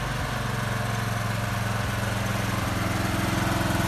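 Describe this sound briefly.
Westinghouse WGEN12000DF dual-fuel portable generator engine starting on natural gas.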